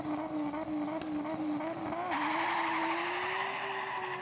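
Drag race car doing a burnout: the engine is held at steady high revs, creeping slowly higher, and a little over two seconds in the rear tyres break loose into a squealing hiss of wheelspin.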